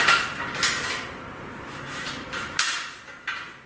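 A few short clicks, knocks and sliding scrapes as a cabinet-jack prop on a telescoping extension pole is pulled down, adjusted and set back up against the wall.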